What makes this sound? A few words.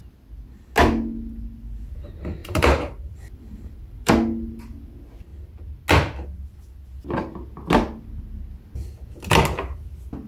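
camera battery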